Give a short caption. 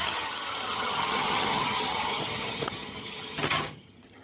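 Chicago Electric power shear slicing through galvanized sheet metal.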